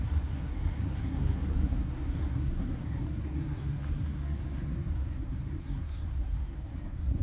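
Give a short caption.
Outdoor lawn ambience: a steady, evenly pulsing insect trill over a low rumble of traffic and wind, with a few short bird chirps.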